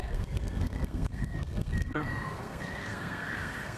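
Airflow rushing and buffeting over the wing-mounted microphone of a hang glider in flight, gustier in the first two seconds and then steadier. Through it runs a high, repeated beeping, the kind a hang-gliding variometer gives when it signals lift.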